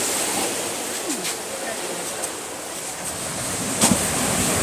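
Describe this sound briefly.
Ocean surf washing onto a beach, with wind buffeting the microphone.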